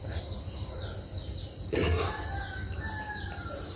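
Insects chirring steadily in a high, even tone, with a brief louder sound about one and a half seconds in.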